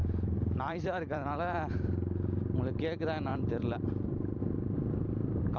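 Yamaha R15 V4 motorcycle's 155 cc single-cylinder engine running steadily under way, its hum unbroken.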